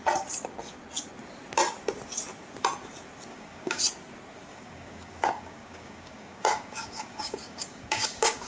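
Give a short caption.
A toy ball knocked against a hard surface.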